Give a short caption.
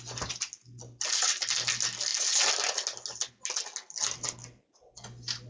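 Trading cards and their packs being handled, rustling and clicking lightly in irregular bursts, with brief pauses.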